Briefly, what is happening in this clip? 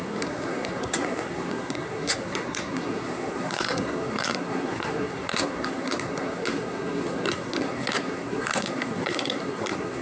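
Person chewing a mouthful of raw long-grain basmati rice.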